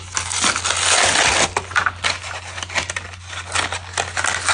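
Plastic blister packaging crinkling and crackling as it is handled and opened, a string of irregular crackles with a few louder ones.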